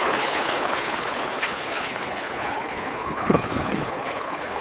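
Steady rush of wind and ocean surf, with a faint distant siren wail that rises and then falls once, about halfway through. A few low thumps on the microphone come around the same time and are the loudest sounds.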